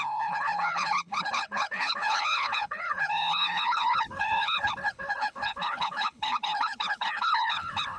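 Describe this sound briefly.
A large flock of geese calling in flight overhead.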